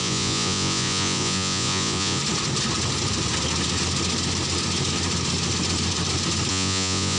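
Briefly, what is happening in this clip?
A combine harvester runs steadily as it cuts wheat: a continuous engine drone mixed with the noise of its cutting and threshing machinery.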